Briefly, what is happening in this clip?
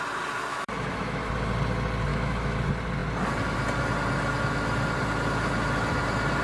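Kubota DC-105X rice combine harvester running steadily while its unloading auger feeds grain into sacks.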